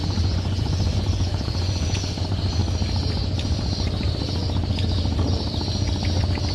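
Boat engine idling steadily: a low rumble with rapid, even firing pulses and a high whine that comes and goes.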